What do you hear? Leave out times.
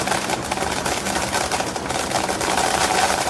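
Threshed wheat kernels poured from one plastic bowl into another in front of a running box fan.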